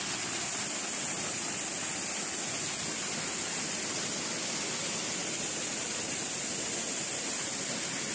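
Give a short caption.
Small waterfall pouring over a rock ledge into a foaming plunge pool: a loud, steady rush of falling water.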